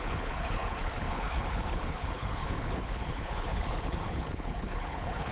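Wind buffeting the microphone of a racing cyclist's camera at speed: a steady, deep rumble with hiss above it.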